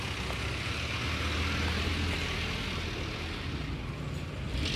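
Motor vehicle engines running close by, a steady low rumble over traffic hiss, growing louder near the end as a vehicle comes alongside.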